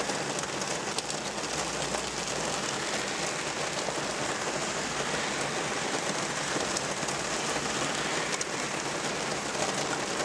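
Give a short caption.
Heavy rain pouring steadily in a summer heat thunderstorm.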